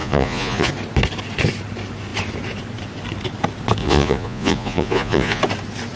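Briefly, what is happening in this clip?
Paper cards being handled and shuffled on a table.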